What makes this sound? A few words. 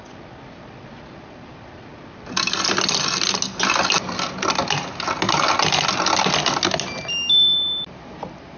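coffee machine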